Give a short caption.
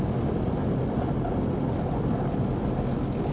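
Light aircraft's piston engine and propeller idling steadily while taxiing.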